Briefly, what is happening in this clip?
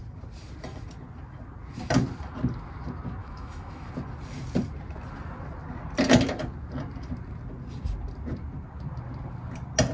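Scattered knocks, clicks and rubbing from a hand tool working a water-line fitting on an ice machine, tightening the joint.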